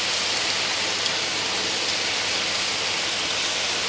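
Marinated carne asada and chicken pieces sizzling steadily on a hot Blackstone flat-top griddle, an even frying hiss.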